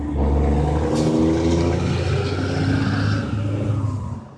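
A motor vehicle engine runs loudly, starting abruptly, its pitch shifting up and down in steps, then fading away near the end.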